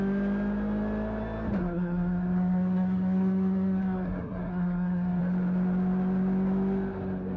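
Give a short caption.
Rally car engine heard from inside the cabin, driven hard at high revs. The pitch keeps dropping sharply and climbing back as the driver shifts gear and lifts.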